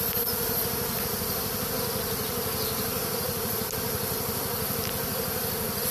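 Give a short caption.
A clustered honey bee swarm buzzing in a steady hum.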